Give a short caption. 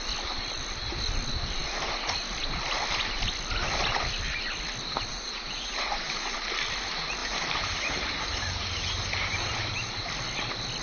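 Bush ambience: a steady high-pitched insect drone with frogs calling and scattered chirps over it.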